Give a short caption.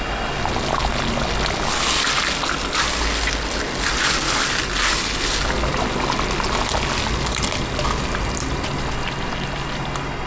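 Liquid being poured into a cooking pot.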